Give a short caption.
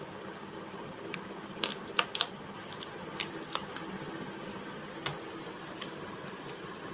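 Oil pastel sticks clicking and rattling in a plastic pastel tray as they are picked out and handled, a dozen or so sharp clicks, most of them in the first two-thirds, over a steady background hiss.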